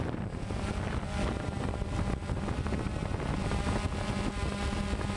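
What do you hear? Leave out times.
DJI Phantom quadcopter's motors and propellers, heard through the GoPro mounted on it, with heavy wind rumble on the microphone.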